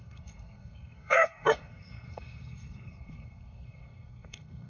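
A doodle dog (poodle-cross puppy) barking twice in quick succession, about one and a half seconds in.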